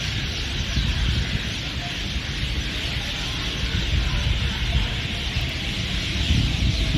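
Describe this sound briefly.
Steady outdoor street ambience: an even hiss over a low rumble.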